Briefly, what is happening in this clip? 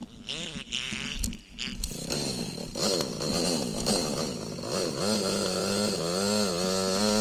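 Motocross dirt bike engine, heard from on the bike, revving hard as it rides a dirt track.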